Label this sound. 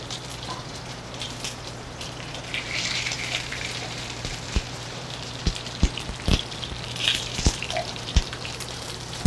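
frying fish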